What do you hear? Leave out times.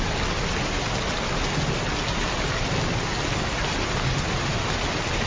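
Heavy rain pouring steadily, with low rumbles of thunder that swell and fade.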